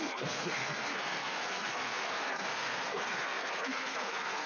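Large audience applauding, with scattered laughter.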